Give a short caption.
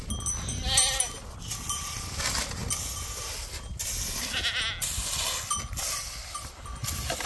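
Sheep and goats bleating now and then over a steady low rumble.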